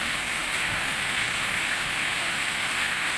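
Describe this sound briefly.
Heavy rain pouring steadily onto clay-tiled roofs, paving and garden plants, a dense, even hiss of falling water.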